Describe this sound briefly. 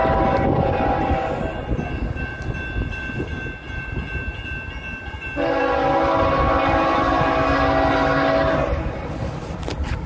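An approaching CSX freight train's locomotive air horn sounding a short blast.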